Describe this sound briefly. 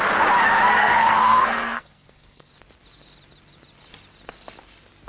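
Jeep driving in and skidding to a halt on a dirt surface.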